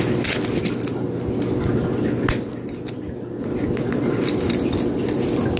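Rustling handling noise with scattered light clicks and one sharp click about two and a half seconds in, over a low steady hum.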